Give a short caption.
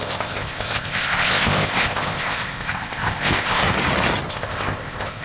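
Green vinyl car tarp rustling and swishing as it is pulled out of its bag and dragged open over dry wood chips and leaves.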